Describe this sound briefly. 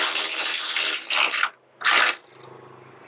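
Cordless electric ratchet wrench driving the 10 mm bolt on a tailgate gas strut's mount: rattling and scraping of the tool and socket on the bolt.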